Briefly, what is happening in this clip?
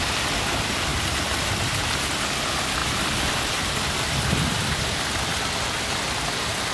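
Water from an ornate stone fountain's jets splashing steadily into its basin.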